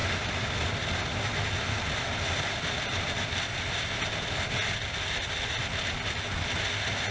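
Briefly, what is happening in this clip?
Sport motorcycle cruising at freeway speed: a steady engine drone buried in heavy wind rush on the bike-mounted camera's microphone.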